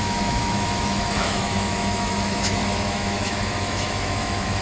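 Steady hum of a laser cleaning machine left running with the beam not firing: a low drone under a faint steady whine, with a few faint ticks.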